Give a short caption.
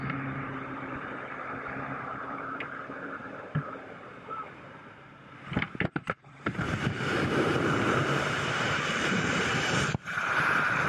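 Low, steady drone of the jump plane's engines heard inside the cabin.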